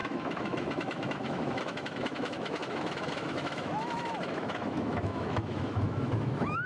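Wooden roller coaster train rattling along the top of the lift hill with rapid clacking, then a heavier low rumble as it picks up speed into the first drop. Riders break into screams just before the end.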